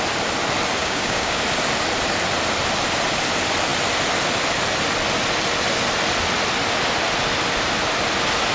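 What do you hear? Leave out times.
Small surf breaking and washing onto a sandy beach, a steady hiss, with wind buffeting the microphone.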